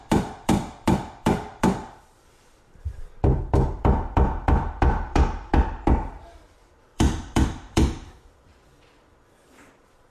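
Rubber mallet striking an ambrosia maple floating shelf through a folded towel, tapping it home onto its wall bracket: sharp knocks about two or three half a second in three runs, the last only three strikes, then stopping. The shelf is binding against the wall, which is put down to a bump in the drywall.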